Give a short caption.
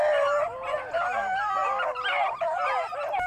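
A pack of beagles baying together, several voices overlapping almost without pause as they run a cottontail rabbit.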